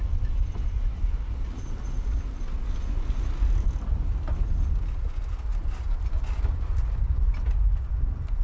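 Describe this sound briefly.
Historic electric tram approaching along its track and rolling past close by, with a few clicks. A steady low rumble of wind on the microphone runs under it.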